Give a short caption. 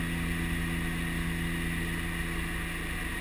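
DHC-6 Twin Otter's twin PT6A turboprop engines and propellers droning steadily, heard from inside the cockpit during the approach to landing. A strong low propeller hum and a higher turbine whine hold steady throughout, the low hum wavering slightly at times.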